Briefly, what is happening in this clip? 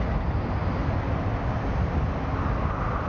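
Boeing 737-800's CFM56-7B turbofan engines at takeoff thrust as the jet lifts off and climbs away: a steady rumble.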